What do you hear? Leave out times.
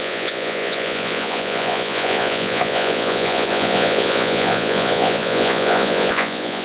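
Fried masala sizzling in a pan as poppy-seed paste is added and stirred in with a spoon.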